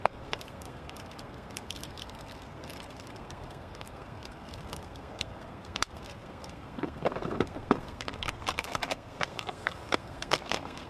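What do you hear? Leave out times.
A knife slicing marinated mackerel on a wooden cutting board.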